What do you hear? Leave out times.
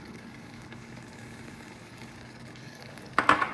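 A silicone spatula stirring sugar into chilli paste in a nonstick frying pan, with short scraping strokes over a sizzle from the pan.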